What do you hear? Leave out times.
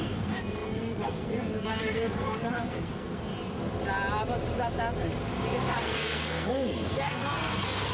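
A moving car's engine and road noise heard from inside the cabin: a steady low drone that rises and falls slightly.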